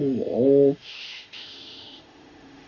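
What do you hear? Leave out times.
A dove cooing.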